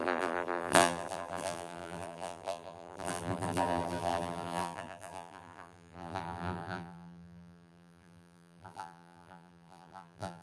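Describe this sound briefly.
Marbles rolling and clattering down a plastic and wooden marble run, with many quick clicks and knocks, and a steady whir as they circle a wooden funnel.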